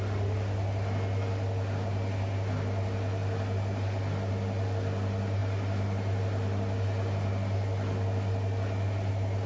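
Electrolux PerfectCare 600 EW6F3146EB front-loading washing machine running steadily, a constant motor whine over a low hum.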